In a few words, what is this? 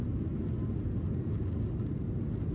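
jet engine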